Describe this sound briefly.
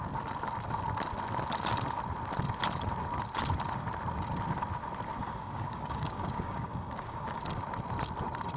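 Mountain bike rolling fast down a dirt trail: the tyres rumble and rattle over the rough ground, with a steady high buzz and a few sharp knocks.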